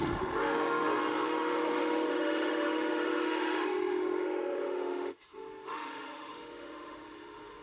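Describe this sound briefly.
Train horn sounding a chord of several notes.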